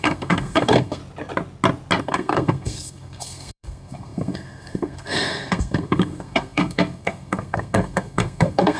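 Quick, irregular clicks and taps of small plastic toy figures and props being handled and set down on a wooden tabletop.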